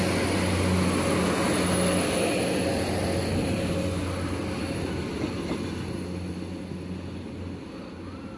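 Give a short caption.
Class 175 diesel multiple unit running past along the platform, its underfloor diesel engines droning with a faint high whine.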